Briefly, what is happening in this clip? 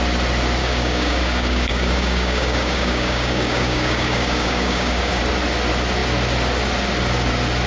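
Garage fan running steadily as a broad hiss with a low hum.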